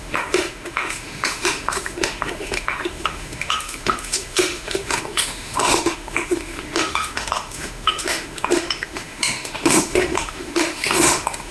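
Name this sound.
spoon and bowl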